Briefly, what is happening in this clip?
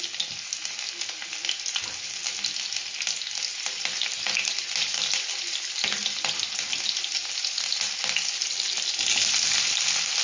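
Oil in a kadhai with cumin seeds giving a few faint pops.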